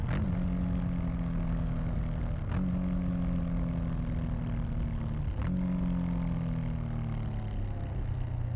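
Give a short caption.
Honda Africa Twin Adventure Sports' 1084 cc parallel-twin engine on the road, heard from the rider's seat.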